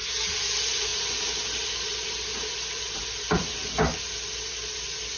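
Beef sizzling as it sears in hot butter and oil in an Instant Pot's stainless insert on sauté; the sizzle starts suddenly as the meat goes in. Two sharp knocks come about three and a half seconds in.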